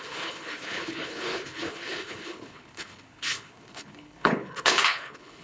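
A whiteboard wiped with a duster: a soft, rubbing swish in repeated strokes for the first two or three seconds. Three short, sharp sounds follow in the second half, the last two the loudest.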